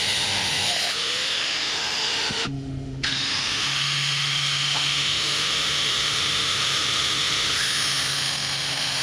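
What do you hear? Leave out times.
Corded angle grinder with an abrasive cut-off wheel cutting through 3/4-inch B7 steel threaded rod, the wheel grinding steadily against the steel.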